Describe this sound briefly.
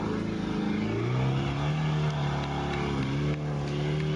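Mahindra Thar 4x4's engine revving under load as it drives up a rough dirt trail.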